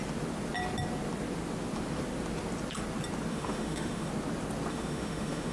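A metal fork clinking lightly against a glass salad bowl a few times while picking through salad, two clinks close together about half a second in and a couple more later, over near silence.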